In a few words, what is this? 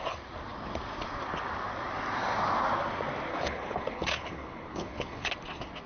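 passing vehicle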